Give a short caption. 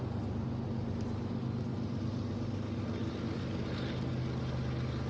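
Diesel locomotives of a BNSF freight train approaching, their engines making a steady low drone that grows gradually louder.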